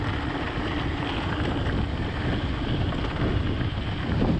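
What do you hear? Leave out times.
Wind buffeting the microphone of a mountain bike in motion, over tyre noise on a dirt trail and scattered knocks and rattles from bumps.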